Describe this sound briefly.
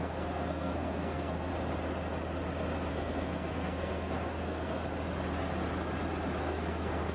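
Truck-mounted rice and corn mill running: a loud, steady drone of its engine and milling machinery, unchanging in pace.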